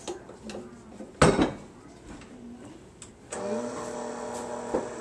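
Tilt-head stand mixer being handled: light clicks and knocks, then a loud clunk about a second in as the raised mixer head is lowered and locked onto the bowl. About three seconds in, the mixer's electric motor starts and runs steadily, beating the brownie batter.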